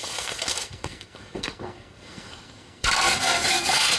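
Oven door pulled open with a sudden loud clatter about three seconds in, followed by rough scraping as a pizza is slid into the oven. Before that, light rustling and clicks of the pizza being handled.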